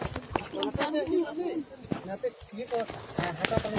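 Several people talking at once in background chatter, with scattered clicks and knocks from the phone being handled, the loudest near the end.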